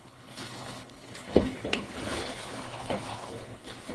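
A spoon stirring and turning cooked biryani rice in a metal pot: faint soft scraping with a few scattered light clicks of the spoon against the pot.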